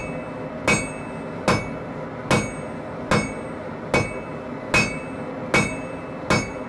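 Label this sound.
blacksmith hammer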